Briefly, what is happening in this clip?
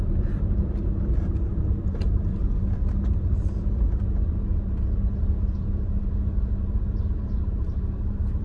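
Tofaş Doğan SLX's four-cylinder engine heard from inside the car while driving.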